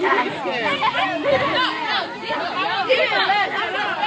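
A crowd of children chattering and shouting over one another, many high voices at once with no single speaker standing out.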